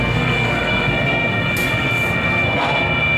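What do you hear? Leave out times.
EMD diesel road-switcher locomotive working a switch job with railcars: a steady low engine rumble under steady high-pitched tones.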